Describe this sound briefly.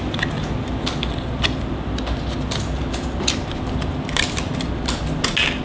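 Cardboard-and-plastic blister packaging being torn open by hand, with irregular crackling and tearing.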